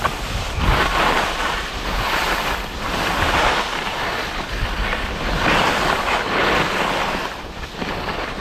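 Skis hissing and scraping over snow in repeated surges, turn after turn, with wind rumbling on the microphone.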